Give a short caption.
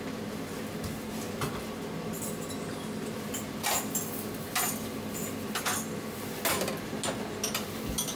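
Scattered clinks and knocks of dishes, glassware and utensils at a food counter, over a steady hum.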